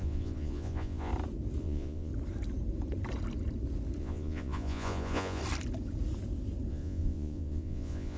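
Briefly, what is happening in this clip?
Steady low rumble of water and wind around a kayak, broken by a few brief sharp sounds while a hooked trout is played alongside.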